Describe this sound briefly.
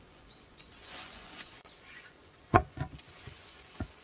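A digging stick striking and scraping into dry earth: irregular sharp knocks among soft scraping and rustling of loosened soil. Faint insect and bird chirps sound behind it.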